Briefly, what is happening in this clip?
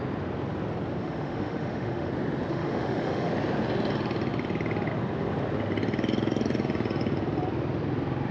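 Steady traffic noise from riding a motorbike through dense city traffic: motorbike engines and road noise, fairly loud throughout.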